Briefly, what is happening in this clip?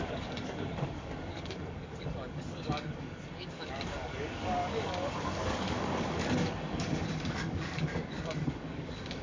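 Push-pull train of TRI N-type coaches pulling out and rolling past at close range, wheels clicking over the rail joints.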